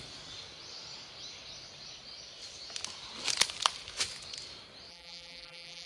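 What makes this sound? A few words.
outdoor ambience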